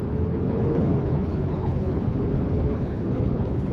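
Steady low rumble of busy city street traffic, with cars passing and no single sound standing out.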